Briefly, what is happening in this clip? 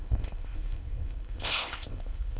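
Power wheelchair's electric drive motors whining as the chair is driven and turned.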